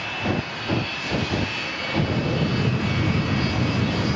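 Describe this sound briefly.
Shockwave jet truck's triple jet engines running loudly with a high whine, broken by clusters of sharp pops as bursts of flame shoot from its exhaust stacks.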